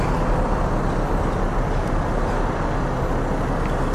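Honda Monkey 125's single-cylinder four-stroke engine running steadily at low revs as the bike rolls slowly.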